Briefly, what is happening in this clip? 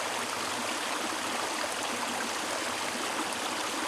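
Shallow rocky stream flowing steadily over stones, a constant rushing babble.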